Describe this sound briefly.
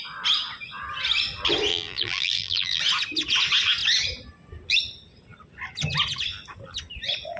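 Flock of plum-headed parakeets chirping and squawking as they squabble over food, in dense bursts with short lulls between. A few low, repeated notes come in now and then.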